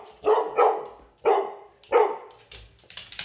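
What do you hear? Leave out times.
A dog barking in a run of about five quick barks, the first rising like a short howl. Rustling and scuffling noise comes before and after the barks.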